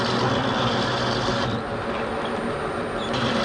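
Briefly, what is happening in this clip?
Vertical milling machine with a carbide end mill cutting a flat on a cylinder-cover casting.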